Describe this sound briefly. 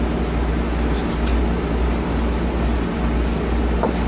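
A small cardboard box being opened and handled: a few soft taps and clicks of paperboard as the lid comes off and the inner tray is held. Under them runs a steady low hum and hiss.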